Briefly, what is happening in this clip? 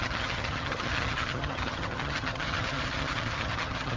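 Steady road and wind noise of a car driving along a freeway, an even rush of tyres and air that does not change.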